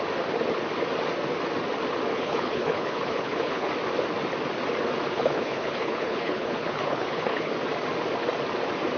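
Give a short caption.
Small forest stream spilling over a rock ledge in a short cascade into a shallow pool: a steady rushing and splashing of water.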